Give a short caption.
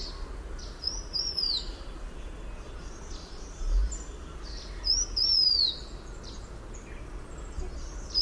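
Blue-winged minla calling.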